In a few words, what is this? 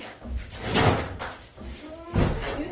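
livestock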